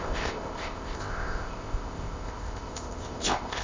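A kitchen knife slicing through a kimbap roll onto a bamboo cutting board, with a few soft cuts and taps of the blade, two of them near the end.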